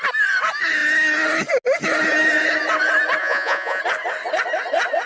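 High-pitched laughter in quick, falling 'ha' notes, with a long held high note in the middle and faster laughing near the end.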